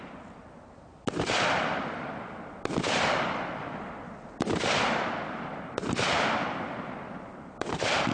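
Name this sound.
firework cake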